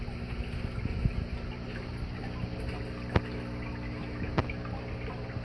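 Steady hum of the hydroponic tub's small pump running, with a faint trickle of nutrient solution. Two sharp clicks about three and a half and four and a half seconds in.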